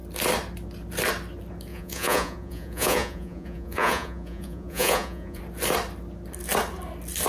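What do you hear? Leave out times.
Chef's knife chopping green chili peppers on a bamboo cutting board: a steady run of knife strikes on the wood that grows quicker.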